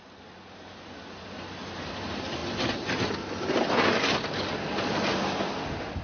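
Motor grader with a snow plow blade driving through deep snow: a diesel engine running under a loud rushing of snow being pushed and thrown. The rush grows louder, is loudest about three and a half seconds in, and its hiss cuts off abruptly near the end.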